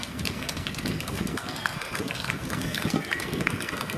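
Indistinct voices of people talking, over a low rumble and many scattered sharp clicks.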